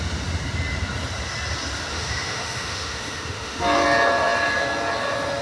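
Amtrak passenger train rolling past, its bilevel cars' wheels rumbling steadily on the rails. About three and a half seconds in, a loud multi-note horn chord from the locomotive sounds, then fades as the engines pull away.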